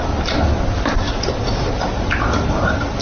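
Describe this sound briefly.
Close-up eating sounds: scattered lip smacks and wet chewing clicks.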